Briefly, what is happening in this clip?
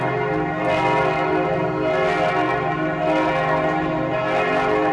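Church bells ringing in a full peal of many overlapping tones.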